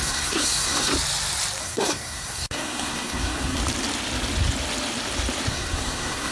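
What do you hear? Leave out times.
Food frying in hot oil in a metal wok, with a steady sizzle.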